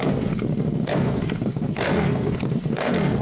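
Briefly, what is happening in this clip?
KTM 1290 Super Duke's V-twin, through an Akrapovic GP prototype slip-on exhaust, revved over and over at standstill.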